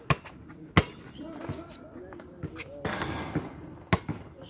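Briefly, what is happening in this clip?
A basketball bouncing on a hard outdoor court: a string of sharp, irregular thuds, some in quick pairs, spread across the whole stretch.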